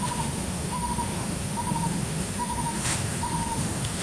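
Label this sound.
bird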